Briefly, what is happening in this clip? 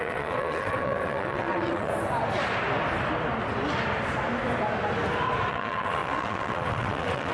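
Ice hockey rink sound: indistinct voices of players and spectators calling and shouting in the echoing arena, with a couple of sharp knocks from play on the ice.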